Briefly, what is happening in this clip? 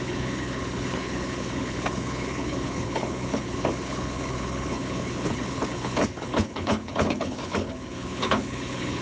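Ditch Witch stand-on mini skid steer's engine running steadily as it works soil with its bucket.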